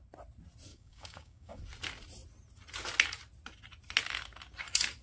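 A few short coloured-pencil strokes on paper, then four sharp clattering knocks about one and a half, two and a half, three and a half and four and a half seconds in as pencils are handled and set down, the brown pencil being swapped for a dark one.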